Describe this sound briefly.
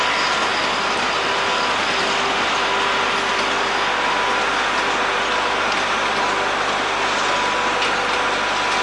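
Talgo train rolling across pointwork, its wheels clicking over the rail joints and crossings in a steady clickety-clack, under a constant hiss.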